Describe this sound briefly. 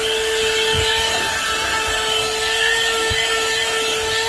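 AutoGrandpa 12V handheld car vacuum cleaner running steadily with a high-pitched motor whine over an airy rush of suction, its nozzle working over a carpeted car floor mat to pick up bits of paper.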